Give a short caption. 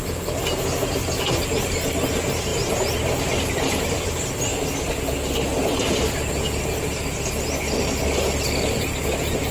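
Caterpillar 120H motor grader's diesel engine running under load as it moves forward, with the rough crunch and scrape of its blade spreading loose rock and soil.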